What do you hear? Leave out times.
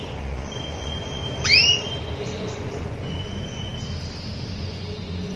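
Female canary calling for a male.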